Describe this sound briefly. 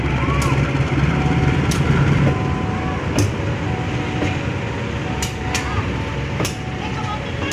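KAI CC 203 diesel-electric locomotive rolling slowly past at close range while shunting.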